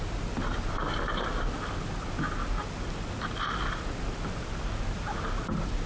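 Fish being picked out of a fishing net in a boat: scattered knocks, taps and rustles of net and fish against the hull and box, the sharpest a click about three and a half seconds in.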